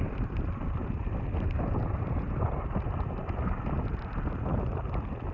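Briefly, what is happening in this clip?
Wind buffeting the microphone of a mountain bike rider's action camera at speed downhill, over tyres rolling on a wet gravel track, with frequent small clicks and rattles.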